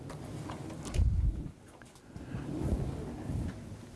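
Low rumbling thumps of handling noise on a table microphone, strongest about a second in and again around three seconds.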